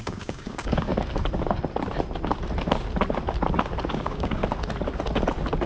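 Horse's hooves beating fast and irregularly on a dirt trail at a quick gait, with a low rumble of wind buffeting the microphone from about a second in.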